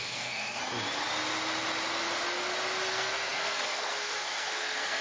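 Electric drill of about 600 watts running steadily as a load on the inverter, with a motor whine that rises slowly in pitch.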